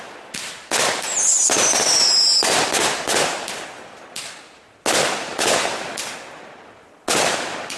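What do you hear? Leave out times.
Consumer battery fireworks (cakes) firing.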